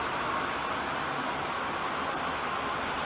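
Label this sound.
road traffic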